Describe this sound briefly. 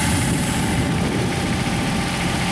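Kubota B21 compact tractor-loader-backhoe's three-cylinder diesel engine running steadily as the tractor drives along.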